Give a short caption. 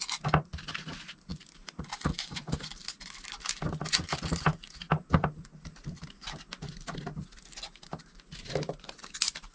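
Small scattered knocks and clicks of hands handling food and a knife on a wooden board.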